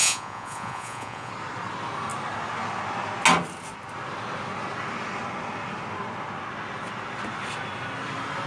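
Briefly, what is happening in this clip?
Shawarma-shop kitchen noise.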